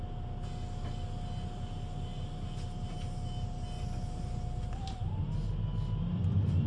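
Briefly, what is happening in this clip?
VDL Citea LLE 120 city bus pulling in.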